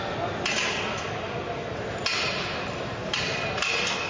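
Metal gym weights clanking, four sharp ringing clanks at uneven intervals, over steady gym background noise.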